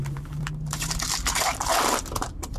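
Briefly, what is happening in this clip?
Cardboard trading-card hobby box torn open and its foil packs handled.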